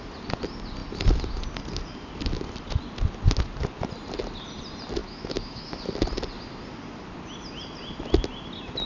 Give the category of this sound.
Soundscapes > Nature